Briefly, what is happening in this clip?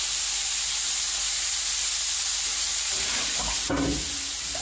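A metal spoon scraping and stirring a tuna and onion mixture in a frying pan over a light sizzle.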